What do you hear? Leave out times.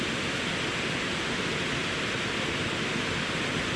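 Several pyrotechnic ground fountains spraying sparks at once: a steady hiss that grows slightly louder over the course of the burn.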